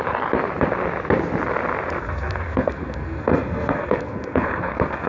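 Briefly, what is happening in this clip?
Fireworks display: a rapid, continuous run of sharp bangs from aerial shells bursting, over a steady crackle.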